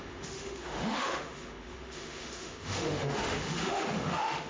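Zipper of a soft suitcase being pulled shut in short strokes: once about a second in, then several strokes in the last two seconds.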